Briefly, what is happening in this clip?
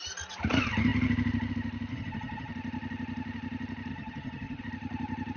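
BMW F750GS/F850GS parallel-twin engine breathing through an Akrapovič slip-on silencer.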